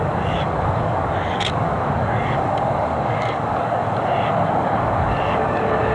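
Mallard ducks quacking, short calls repeating about once a second over a steady rushing background. A single sharp click sounds about one and a half seconds in.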